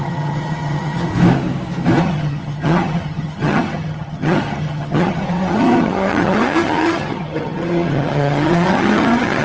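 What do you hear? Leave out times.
Lamborghini Huracán Super Trofeo race car's naturally aspirated V10, heard from inside the cockpit. It sits at a steady idle.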